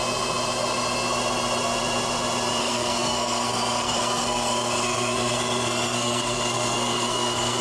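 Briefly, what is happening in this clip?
Brushed washing-machine motor running at high speed, driving a three-phase induction motor used as a generator through a V-belt while it charges a battery: a steady hum under a whine whose pitch creeps slowly upward.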